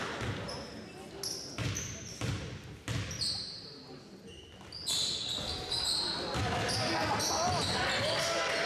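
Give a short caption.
Basketball game in a gym.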